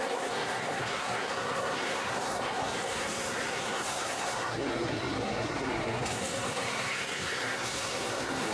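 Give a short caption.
Benchtop belt sander running with a steady motor hum while a glued-up wooden bandsaw box is pressed against the belt, giving a gritty sanding hiss.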